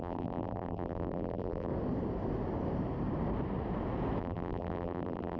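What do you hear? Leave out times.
Wind rushing over an action camera's microphone in flight under a tandem paraglider, a steady low rumble.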